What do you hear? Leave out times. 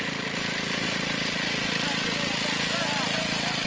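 Site machinery engine running steadily during a concrete slab pour, with workers' voices calling out over it.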